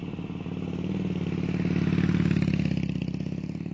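Harley-Davidson V-twin motorcycle engine running with an even pulsing beat, growing louder toward the middle and easing off near the end.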